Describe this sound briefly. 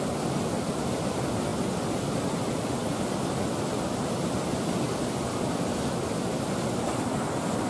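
Waterfall in flood, with floodwater rushing over a weir and walkway: a steady, unbroken rush of water.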